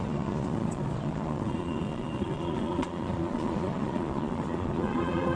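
Steady road traffic noise from vehicles running along a busy street, with a short pitched tone about four and a half seconds in.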